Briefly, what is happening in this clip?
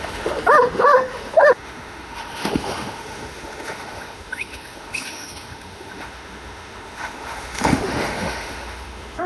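Chesapeake Bay retriever barking and yipping in short clusters.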